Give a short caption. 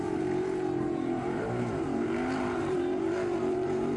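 Formula Offroad hillclimb buggy's V8 engine revving hard, its pitch rising and falling over and over as the throttle is worked.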